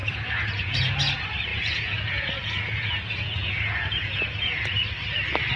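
Many small birds chirping together in a busy, overlapping chorus, over a steady low hum.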